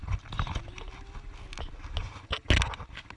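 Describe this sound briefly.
Small ATV engine idling with a steady, quick putter.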